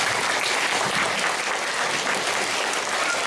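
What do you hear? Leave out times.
A large audience of schoolchildren applauding, dense steady clapping.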